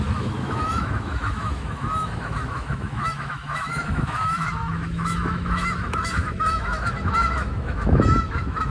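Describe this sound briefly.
A flock of Canada geese honking loudly and continuously, many short calls overlapping one another.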